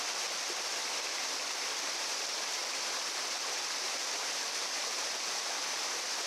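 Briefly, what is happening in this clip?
Small waterfall spilling down granite ledges into a pool: a steady rush of falling water.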